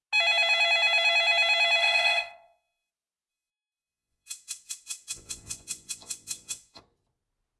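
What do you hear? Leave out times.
Telephone ringing.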